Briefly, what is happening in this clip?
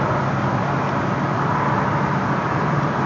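Steady hum and hiss of distant road traffic, unchanging throughout.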